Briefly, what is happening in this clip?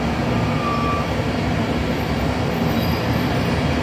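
Steady low rumble of buses and road traffic, mixed with an even hiss of rain and wet tyres.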